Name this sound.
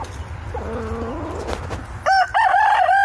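rooster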